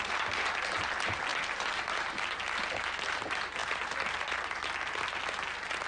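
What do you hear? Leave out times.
Audience applauding.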